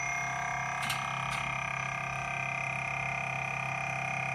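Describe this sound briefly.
Common rail injector test bench running with a steady high-pitched whine of several tones.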